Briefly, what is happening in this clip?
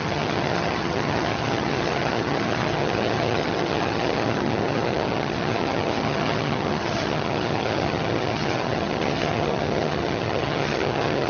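Norfolk Southern freight train rolling past.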